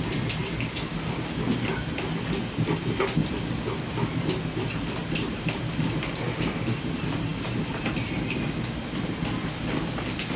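Hand-stuffing sausage meat into casings: quiet handling sounds with faint, irregular clicks over a low steady hum.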